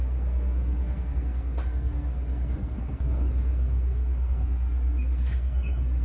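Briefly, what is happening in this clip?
Diesel engine of a Sumitomo HA45W asphalt finisher running steadily during paving, a loud low drone that swells and eases slightly, with a few light clicks and knocks.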